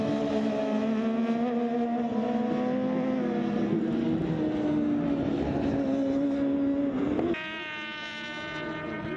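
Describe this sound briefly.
Racing sportbike engines held at high revs, their pitch rising and falling as the bikes pass.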